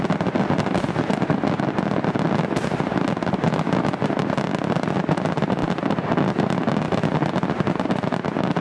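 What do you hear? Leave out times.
Daytime fireworks display: shells and firecrackers going off in rapid, unbroken succession, a dense crackling run of bangs that never pauses.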